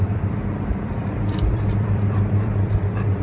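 Hand pruners snipping tomato stems and leaves rustling, a few soft, scattered clicks over a steady low hum.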